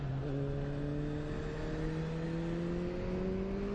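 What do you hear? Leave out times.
Kawasaki Z800 inline-four motorcycle engine, with an aftermarket silencer, accelerating with rising pitch.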